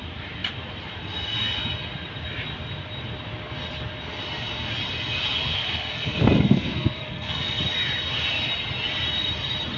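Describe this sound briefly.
Diesel-electric locomotive (Pakistan Railways GEU-40) running with a steady low drone as it approaches with its train.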